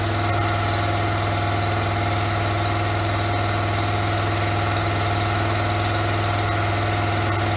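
Pressure washer engine running steadily while the 40-degree jet on the pole sprays, with the hiss of the water spray over a constant, even drone.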